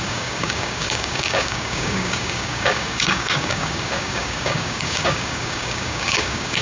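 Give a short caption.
Sheet of origami paper being folded and creased by hand: faint, scattered short crinkles and clicks of paper against paper and tabletop.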